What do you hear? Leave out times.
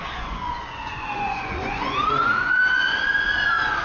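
Emergency vehicle siren wailing, its pitch gliding slowly up and down.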